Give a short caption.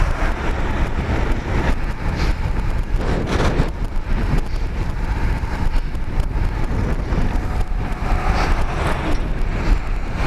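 Steady wind noise rushing over the microphone of a camera on a moving road bike, with road noise underneath.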